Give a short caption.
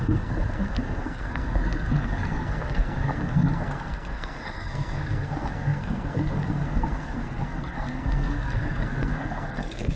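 Underwater sound picked up by a camera in its housing.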